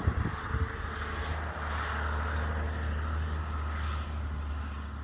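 A steady low engine hum, like a distant motor vehicle or aircraft, settles in about one and a half seconds in, with wind buffeting the microphone before it.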